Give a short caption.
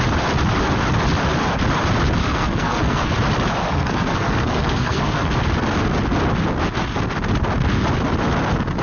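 Steady wind buffeting the microphone over the rush of a jet boat under way.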